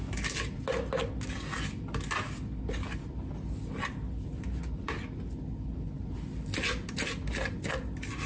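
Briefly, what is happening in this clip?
Spatula scraping thick cake batter out of a plastic mixing bowl and dropping it into a foil baking pan, in scattered short scrapes and taps, over a faint steady background hum.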